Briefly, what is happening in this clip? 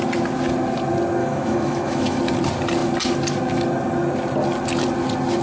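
Spiral dough mixer running steadily, its motor humming while it kneads a soft, 70%-hydration dough in the steel bowl. Irregular wet slaps and squelches of the dough come through, with an occasional sharp click.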